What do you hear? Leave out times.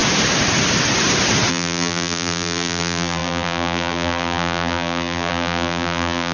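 Steady rush of a waterfall heard up close from behind the falling water, a dense hiss of water and spray.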